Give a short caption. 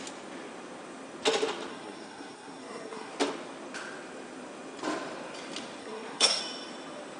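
Car assembly line.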